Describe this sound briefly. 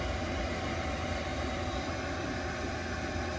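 Cheap Chinese diesel air heater running steadily, its blower fan humming as it pushes hot air through the ducting.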